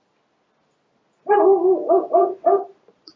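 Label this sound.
dog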